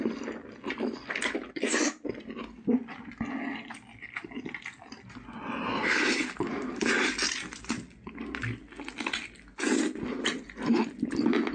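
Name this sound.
slurping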